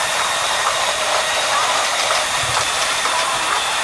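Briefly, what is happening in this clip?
LEGO Emerald Night steam locomotive running around a plastic track oval, powered by a Power Functions XL motor: a steady motor whine and hiss of wheels on the plastic rails, gradually getting louder.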